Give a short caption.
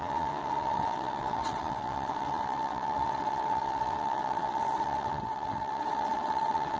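GBRf class 73 electro-diesel locomotive starting its English Electric 4SRKT diesel engine.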